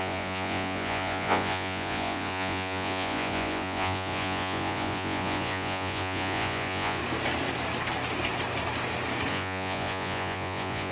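Tweetsie Railroad G scale model train running around its track: a steady running noise with a low hum and light wheel clicks over the rail joints, and one sharper click about one and a half seconds in.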